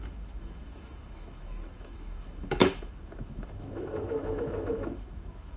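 Singer electric sewing machine in use: a sharp click about two and a half seconds in, then a short run of stitching lasting about a second and a half.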